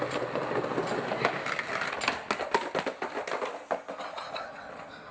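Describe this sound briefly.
Skateboard wheels rolling over concrete paving, a steady rumble broken by sharp clacks and knocks from the board.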